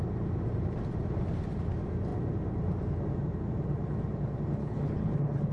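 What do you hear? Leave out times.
Hino QKG-LV234N3 city bus's diesel engine under way.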